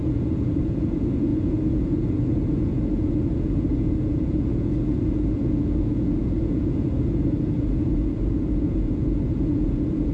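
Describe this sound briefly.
Steady cabin noise of a Boeing 737-700 on approach, heard from inside at a window seat: the low, even drone of its CFM56-7 turbofans and the airflow over the fuselage.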